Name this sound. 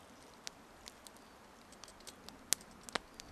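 campfire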